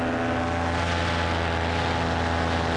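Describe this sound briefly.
Paramotor engine and propeller running steadily under power in a climb, its pitch holding level throughout.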